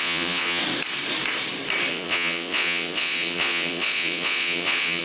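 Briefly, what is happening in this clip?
Hammer blows shaping red-hot steel: a dense run of strikes for most of the time.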